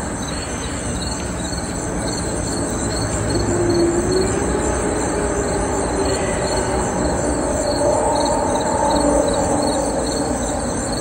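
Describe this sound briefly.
Insect chorus trilling steadily at a high pitch, over a low background rumble.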